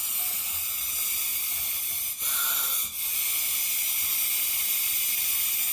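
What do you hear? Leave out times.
A person blowing steadily through a drinking straw to inflate a balloon.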